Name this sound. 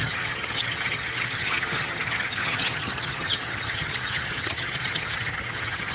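bees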